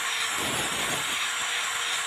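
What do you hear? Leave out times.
Electric angle grinder with a wire wheel running, brushing rust off a steel razor blade: a steady motor whine under a hissing scratch of wire on metal.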